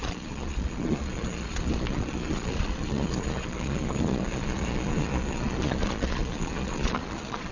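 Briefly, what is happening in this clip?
Mountain bike riding down a bumpy dirt singletrack: steady wind rush on the camera's microphone, with the bike clattering in many small knocks as it rolls over the rough ground.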